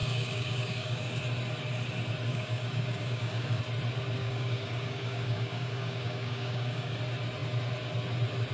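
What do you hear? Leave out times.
Ridgid wet/dry shop vacuum running steadily.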